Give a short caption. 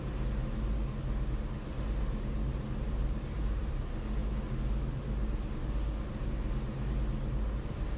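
Passenger ship's engine running with a steady low drone and several constant hum tones, over a fluttering low rumble, heard from the open deck while underway.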